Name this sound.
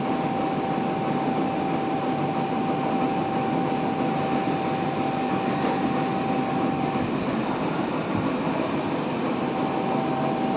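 sewing machine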